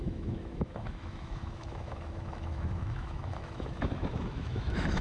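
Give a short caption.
Heavy wind buffeting the microphone from a moving car, with the car's low road rumble underneath.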